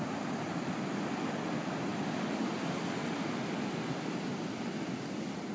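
Ocean surf breaking on a sandy beach: a steady, continuous wash of wave noise with no distinct single crash.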